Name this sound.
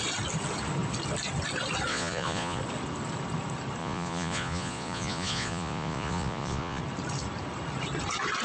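sea waves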